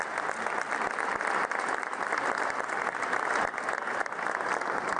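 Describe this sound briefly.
Audience applauding.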